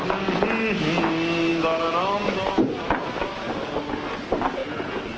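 Indistinct chatter of men's voices, with no clear words, over a steady background hubbub.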